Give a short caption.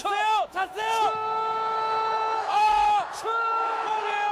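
Korean TV football commentator's voice raised in excited, drawn-out shouts, several long held calls in a row, over faint stadium crowd noise.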